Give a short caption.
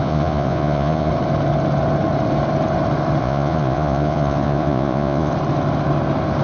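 A fishing boat's engine running steadily under way, holding an even pitch.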